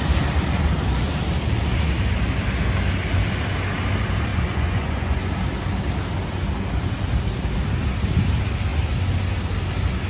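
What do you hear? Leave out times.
City street traffic on wet pavement: a steady low rumble of engines with the hiss of tyres on the wet road, under the patter of rain.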